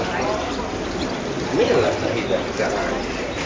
Hevitz, Hevitz Lake, Preparing the bath
Hévíz, Hungary, 27 July 2010